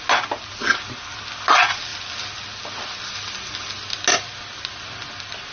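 Steel spoon scraping and knocking against a metal kadhai while stirring and mashing spiced boiled potatoes for a kachori filling. It comes in a handful of separate strokes, the loudest about one and a half seconds in and again about four seconds in, over a faint steady sizzle of the potatoes frying dry in very little oil.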